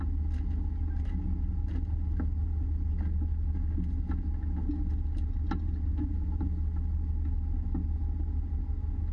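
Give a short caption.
Fishing boat's engine running steadily with a deep hum, with scattered knocks and clicks from the work on deck as fish are hauled aboard.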